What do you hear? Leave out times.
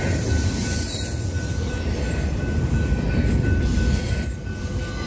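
Double-stack intermodal container well cars rolling past with a loud steady rumble.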